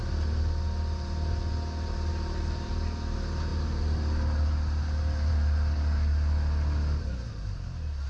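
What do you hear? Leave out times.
Boat engine running under way, with water rushing along the hull.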